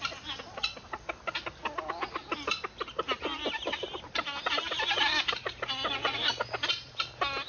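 Backyard flock of chickens clucking while they feed, many short calls overlapping. The chatter grows busier and louder about halfway through.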